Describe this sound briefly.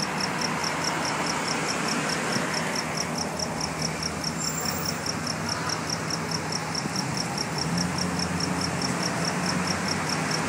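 Crickets chirping in a steady, even rhythm over a constant background hum.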